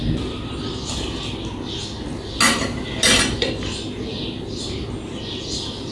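A metal fork clinking twice against a ceramic plate, about half a second apart, over faint bird chirping in the background.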